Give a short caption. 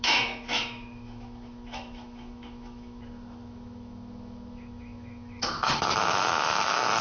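MIG welder tack-welding a small steel ring onto a square-tube steel frame.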